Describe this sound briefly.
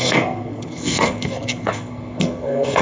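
Cleaver slicing through a raw red potato down onto a wooden cutting board.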